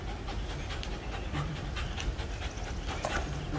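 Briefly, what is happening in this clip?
A dog panting as it heels close beside its handler.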